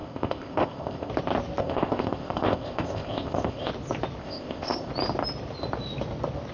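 Rain falling, big drops tapping irregularly and close by, several a second. A few faint, short, high bird chirps come in about halfway through.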